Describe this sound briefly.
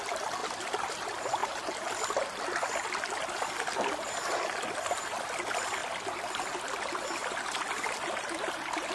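Ridge gourd skin being scraped off against the curved blade of an aruvamanai: a steady, dense rasping made of many quick scraping strokes.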